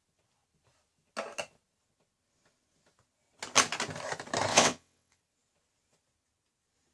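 Small objects being handled off the edge of a desk: a short clatter about a second in, then a louder stretch of rattling and clicking lasting just over a second.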